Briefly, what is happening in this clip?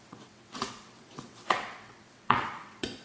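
A heavy metal kitchen knife being jabbed into the hard rind of a whole raw pumpkin, giving about five sharp knocks at irregular intervals.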